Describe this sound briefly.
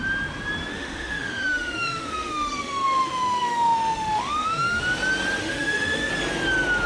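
Road traffic noise.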